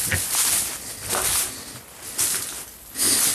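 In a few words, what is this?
footsteps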